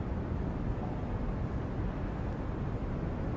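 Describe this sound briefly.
A steady low rumble of noise with no clear tone or rhythm.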